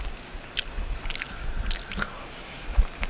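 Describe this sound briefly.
Close-miked chewing and mouth sounds of eating, with many irregular small clicks.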